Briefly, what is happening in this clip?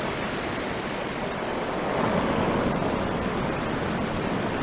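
Ocean surf breaking on the shore with some wind.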